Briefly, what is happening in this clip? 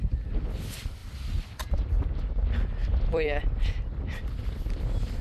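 Wind rumbling on the microphone.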